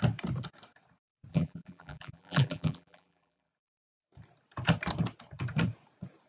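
Computer keyboard keys tapped in three quick bursts of clicks, with short pauses between.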